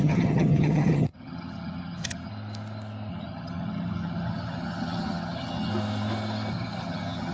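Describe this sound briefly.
Distant diesel excavators and trucks working.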